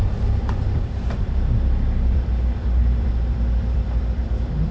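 Steady low engine and road hum inside the cab of a Kia manual light truck driving slowly, with a couple of faint clicks.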